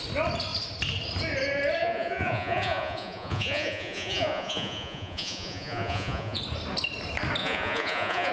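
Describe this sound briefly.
A basketball bouncing on a hardwood court during a scrimmage, amid players' indistinct calls and shouts in a large gym.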